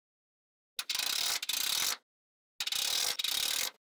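Small magnetic balls clicking against each other in two fast ratchet-like runs of clicks, each a little over a second long, with a gap of silence between.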